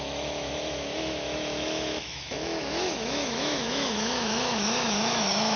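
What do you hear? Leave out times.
Turbocharged diesel pickup pulling a sled at full throttle.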